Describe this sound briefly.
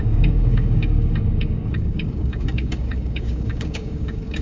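Truck engine and road noise heard inside the cab as a steady low rumble while driving.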